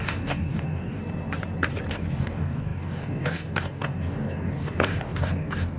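A deck of tarot cards being shuffled by hand: irregular soft flicks and slaps of card edges, a few at a time, over a steady low hum.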